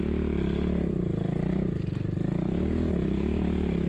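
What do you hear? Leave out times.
Enduro motorcycle engine running under way as the bike rides, its pitch rising and falling with the throttle.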